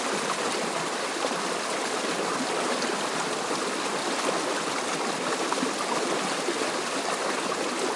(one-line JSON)
{"title": "Townparks, Co. Tipperary, Ireland - Stream under Path", "date": "2014-03-08 14:20:00", "description": "Stream under path", "latitude": "52.37", "longitude": "-7.93", "timezone": "Europe/Dublin"}